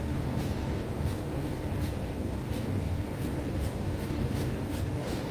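Wire fry basket of double-fried potatoes being shaken over the deep fryer, rattling in a regular rhythm of about three shakes a second, to drain off the oil so the fries are not too oily. Under it runs a steady sizzle from fries frying in the neighbouring vat.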